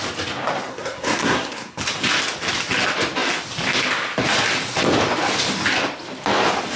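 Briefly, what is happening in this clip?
A cardboard box being unpacked by hand: plastic strapping cut, cardboard and tape sliced and torn open, and brown packing paper crumpled and rustled, in an irregular run of sharp scrapes, rips and knocks.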